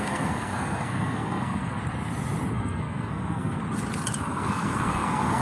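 Wind buffeting a phone's microphone on a moving bicycle, mixed with the rushing noise of a car on the road, which swells near the end.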